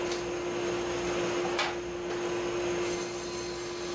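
Delta table saw running with its blade spinning, a steady hum, with one sharp click about two seconds in.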